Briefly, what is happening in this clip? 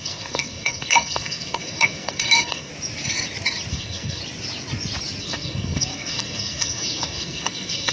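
Wooden pestle pounding fish paste and greens in a stone mortar.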